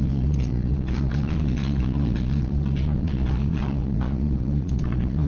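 Computer keyboard typing: scattered, irregular key clicks over a steady low hum.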